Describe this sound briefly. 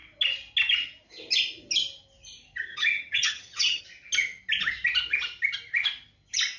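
Caged kecial kombo (cucak kombo) singing in full voice: long, fast runs of high chirping notes, phrase after phrase, broken by short pauses.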